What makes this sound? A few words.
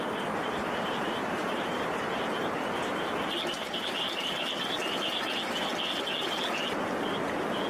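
stream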